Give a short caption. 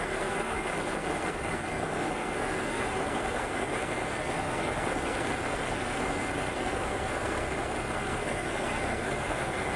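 Diesel freight locomotives idling with the train stopped: a steady rumble and hiss with a faint steady high tone running through it.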